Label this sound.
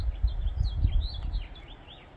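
bird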